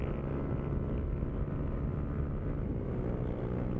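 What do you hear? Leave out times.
Honda CG Fan 150's single-cylinder four-stroke engine running under way through a Torbal Racing aftermarket exhaust.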